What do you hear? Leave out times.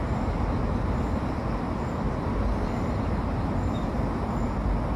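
Steady low background rumble, like distant traffic outdoors.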